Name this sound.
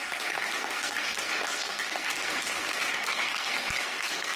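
audience applause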